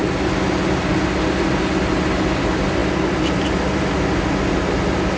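Heavy diesel engine of logging equipment running at a steady speed, a constant low drone.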